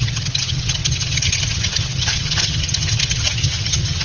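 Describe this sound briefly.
Wood fire crackling in a fireplace: dense, rapid crackles and small pops over a steady low rumble.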